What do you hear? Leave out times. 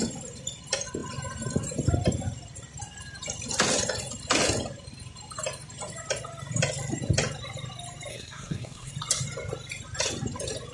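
Motorcycle riding over a rough gravel road: loose stones crackling and knocking under the tyres.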